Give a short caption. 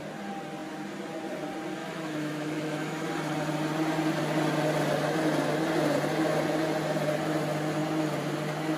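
Powerful commercial countertop blender running steadily, its motor humming as it purées a thick fufu mixture smooth.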